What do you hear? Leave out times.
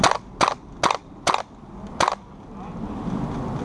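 WE G36K gas blowback airsoft rifle firing five single shots in quick succession, each a sharp crack.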